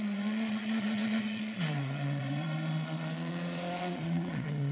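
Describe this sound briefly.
Peugeot 206 rally car engine revving hard through its gears on a special stage, its pitch climbing and falling again and again as it comes closer and louder.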